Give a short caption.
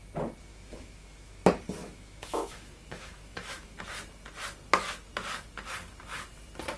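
Bread dough being rolled out into a long strip on a floured work surface.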